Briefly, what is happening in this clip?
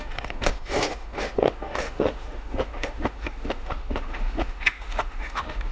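Close-up eating sounds from a large piece of beef tripe coated in sesame paste: dense, crunchy bites and wet chewing throughout.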